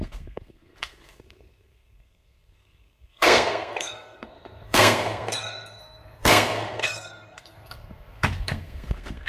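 Three 9mm carbine shots about a second and a half apart, each followed by the thin ringing of a steel gong struck at 100 yards. Near the end come a few lighter knocks.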